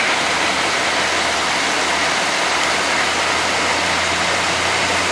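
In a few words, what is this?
engine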